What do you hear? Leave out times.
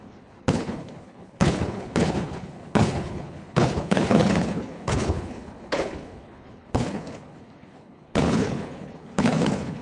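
Daytime fireworks display.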